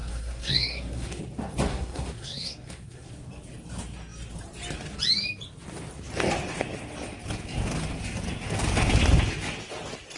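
Caged canaries fluttering and flapping their wings, with a few soft knocks as they land and a loud flurry of wingbeats near the end. A short rising-and-falling chirp call comes three times in the first half.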